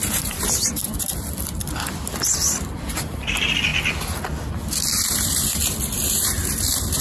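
Dry fallen leaves rustling and crackling in short, scattered crackles that come thicker in the second half.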